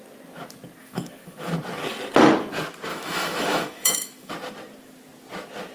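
Hands kneading a stiff damper dough in a glass mixing bowl. Dull knocks of hands and dough against the glass, with a rubbing, squashing stretch in the middle, the loudest knock within it, and a short ringing clink of the glass bowl about two-thirds in.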